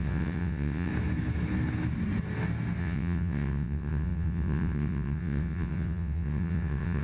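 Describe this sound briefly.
Toyota Corolla GT rally car's engine heard from inside the cabin, running hard under load and rising and falling in pitch as the car is driven flat out, with steady tyre and road noise underneath.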